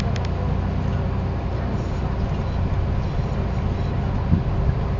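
Steady low rumble of outdoor arena ambience, with a few sharp clicks about half a second in.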